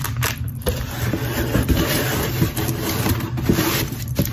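Packaging being opened and handled by hand: rustling and scraping with scattered small clicks, busiest from about a second in until near the end.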